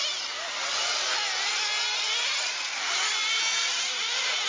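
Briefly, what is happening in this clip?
Small nitro engines of several radio-controlled racing cars buzzing at a high pitch. Their pitch keeps rising and falling as the cars accelerate and slow around the circuit.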